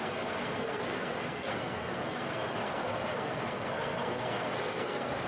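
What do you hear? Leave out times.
Container wagons of a long, heavy SCT intermodal freight train rolling past: a steady rumble of steel wheels on rail, with a few sharp clicks from the wheels over rail joints.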